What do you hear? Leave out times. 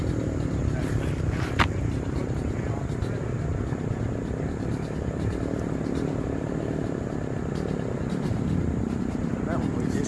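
Outdoor ambience.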